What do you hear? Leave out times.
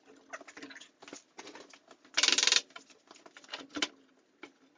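F-style bar clamps being fitted and tightened on a glued-up stack of plywood: scattered clicks, knocks and metallic rattles as the jaws slide along the bars and bump the wood. There are a few longer scraping bursts.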